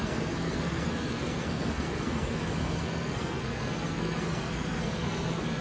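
Steady hum of an R68 subway train standing in the station with its doors open, its air-conditioning and auxiliary equipment running: an even rushing noise over one low steady tone.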